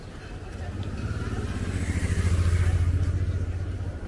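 A motor vehicle's engine passing close by, with a low pulsing note that grows louder to a peak about two and a half seconds in, then fades.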